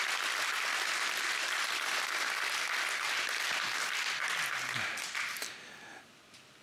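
Congregation applauding, a dense patter of many hands clapping that dies away about five and a half seconds in.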